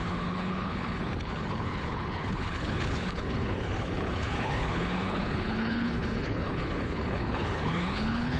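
1/8-scale GT RC cars racing on track over steady loud noise. Their motors whine up in pitch as they accelerate, several times over.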